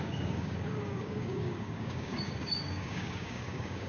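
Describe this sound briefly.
Steady low rumble of street and traffic noise, with faint voices in the background.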